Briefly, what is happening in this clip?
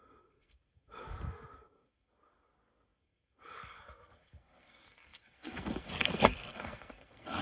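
A person breathing hard in several separate gasps and sighs.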